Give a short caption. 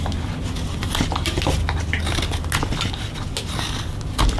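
Whittling knife slicing shavings off a wooden block: a run of short, irregular cutting strokes as the sides are tapered from base to top, with a few sharper cuts standing out.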